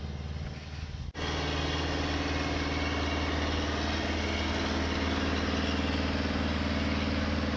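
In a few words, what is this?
tractor engine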